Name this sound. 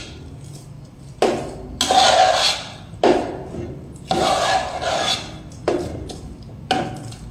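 spoon stirring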